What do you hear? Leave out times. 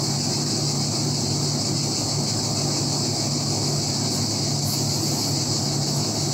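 Steady background noise: an even high-pitched hiss with a low hum beneath it, unchanging throughout, with no distinct handling sounds standing out.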